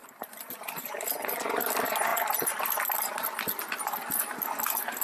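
Footsteps with the irregular clicking, jingling and rattling of a police officer's duty-belt gear and clothing as the officer wearing the body camera moves, picked up close on the body-worn camera.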